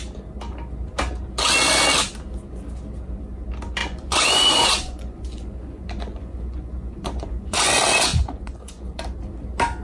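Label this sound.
cordless drill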